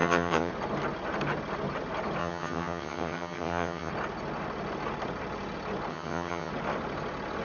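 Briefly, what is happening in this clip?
An engine running steadily.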